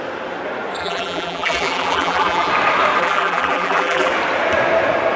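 Basketball game in an arena hall: steady chatter of voices, one sharp knock about one and a half seconds in, then the ball bouncing on the hardwood as play moves up the court.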